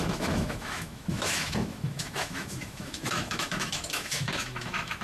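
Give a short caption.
Irregular knocks, clatters and rustling from a blower door fan's plastic ring and cover being handled and fitted while the fan is not yet running.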